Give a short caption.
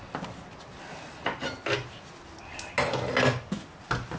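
Scattered metal clinks, knocks and scrapes of a long breaker bar and axle hardware as the rear wheel is worked off a 2006 Honda CBR600RR.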